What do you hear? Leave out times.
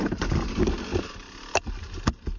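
Enduro dirt bike engine running at low revs over rough ground, uneven.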